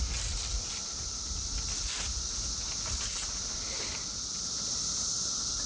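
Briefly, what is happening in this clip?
Hook-and-loop (velcro) straps of a tall fracture walking boot being pulled and pressed down, giving a few short rasps over a steady hiss and low rumble.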